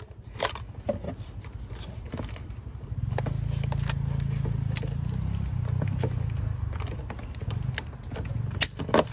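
A cable tie being handled and fitted around a battery-tray J-bolt: scattered small plastic clicks and scrapes. A low rumble comes in about two and a half seconds in and fades a few seconds later, the loudest sound here.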